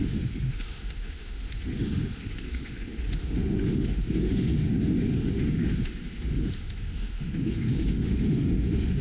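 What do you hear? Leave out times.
Heavy low wind rumble buffeting a GoPro Hero 5's microphone on a fast mountain-bike descent over dirt singletrack, mixed with tyre roll and scattered knocks and rattles from a 2017 Specialized Stumpjumper over the bumps.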